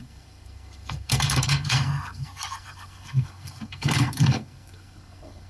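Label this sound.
plastic toy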